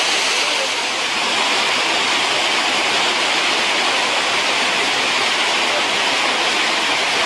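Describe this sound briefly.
The Krimml Waterfalls, the glacier-fed Krimmler Ache, falling in a steady, loud rush of white water and spray, dipping briefly in level a few times.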